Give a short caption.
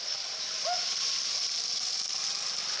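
Motorcycles riding one after another through a shallow ford, engines running and tyres splashing through the water, over a steady rush of running water.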